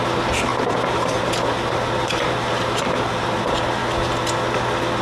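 Scattered light clicks and taps of hands working at the top of an Echo chainsaw's engine as the spark plug boot is pulled off the plug, over a steady low hum.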